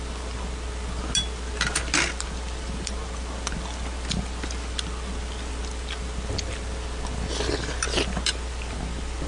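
A metal spoon clinking and scraping against a glass bowl, a cluster of sharp clicks about one and a half seconds in and again near eight seconds, with quiet chewing between.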